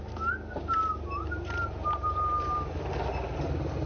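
Someone whistling a short tune of a few clear notes, the last held for most of a second, over a steady low rumble. A quick falling whistle glide comes right at the end.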